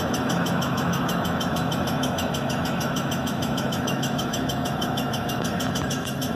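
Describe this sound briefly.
Car engine idling steadily, heard from inside the car's cabin.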